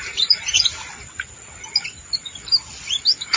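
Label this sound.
birds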